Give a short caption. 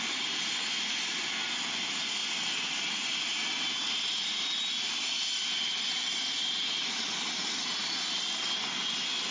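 Eurocopter EC135 rescue helicopter running on the ground before lift-off: twin turbines and rotor turning at a steady speed, a constant high turbine whine over the rotor and exhaust noise.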